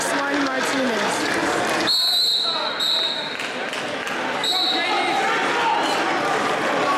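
Coaches and spectators calling out in a gymnasium during a high-school wrestling bout, with scattered thuds of feet on the mat. A shrill high tone cuts through twice, for about a second a little before the middle and briefly again a couple of seconds later.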